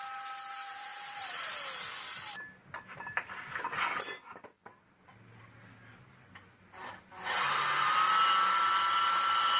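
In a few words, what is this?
power saw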